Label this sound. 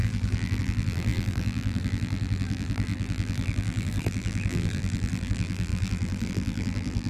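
engine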